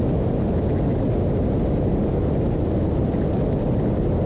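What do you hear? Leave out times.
Steady low rumble of wind and road noise from a motorcycle cruising at speed, picked up by a camera mounted on the bike.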